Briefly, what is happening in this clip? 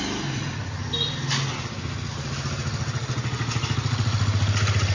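Small motorcycle towing a metal cargo cart.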